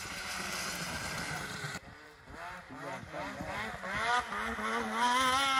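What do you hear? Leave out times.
Snowmobile engine revving hard through repeated high-speed runs, its pitch rising and falling as the sled comes near and pulls away.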